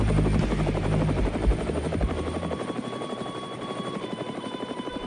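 Helicopter flying low, its rotor blades beating in a rapid, even chop that grows fainter as it moves away. Low bass notes sound under it for the first half and stop about three seconds in.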